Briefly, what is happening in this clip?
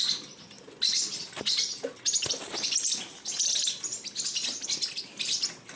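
Parrotlet chirping: rapid, high chirps that run almost without a break.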